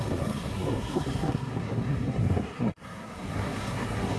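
Kubota 1.6-litre three-cylinder diesel engine of a compact tractor running steadily as the tractor drives. The sound cuts out abruptly a little over two and a half seconds in and returns at once, running on more evenly.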